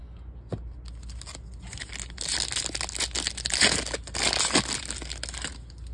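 Wrapper of a 2023 Topps Series 2 baseball card pack being torn open and crinkled by hand: a crackling rustle that starts about a second in, is loudest in the middle, and stops shortly before the end.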